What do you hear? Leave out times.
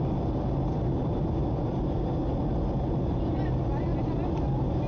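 Steady cabin noise of a Boeing 757-200 in descent, heard from a window seat over the wing: the engines and the air rushing past make an even, unchanging roar, with a faint steady high whine above it.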